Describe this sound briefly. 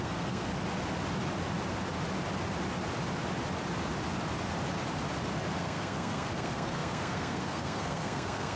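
Spring-fed waterfall pouring down a rocky canyon wall and tumbling over rocks below: a steady, even rush of falling water.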